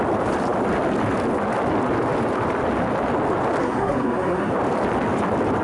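Steady wind rush on the microphone of a fast-moving mountain bike, mixed with its tyres rolling over a dirt trail, and a few sharp rattles of the bike near the start and just before the end.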